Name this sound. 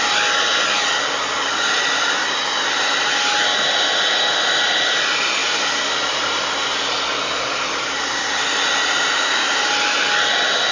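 hair dryer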